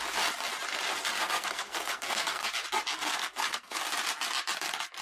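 Inflated latex 260 modelling balloons rubbing and creaking against each other and against the hands as they are squeezed and pushed together, in a dense, irregular run of rubbing noises.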